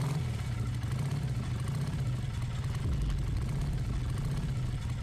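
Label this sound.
motorcycle engine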